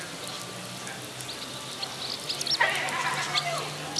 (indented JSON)
{
  "title": "SBG, Vilanova - Mañana",
  "date": "2011-08-01 11:00:00",
  "description": "Lunes por la mañana en el campo de Vilanova. Muchos pájaros, niños jugando, una radio y de fondo, los minúsculos crujidos de la paja secándose bajo un sol de justicia, tras unos días de lluvias y tiempo húmedo.",
  "latitude": "41.98",
  "longitude": "2.17",
  "timezone": "Europe/Madrid"
}